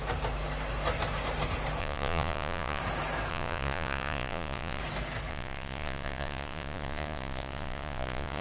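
OO gauge model trains running on the track: a steady motor hum with light, rapid clicking of wheels over rail joints, and a single brief knock near the end.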